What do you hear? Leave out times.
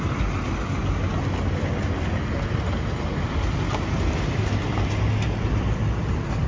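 Road traffic noise.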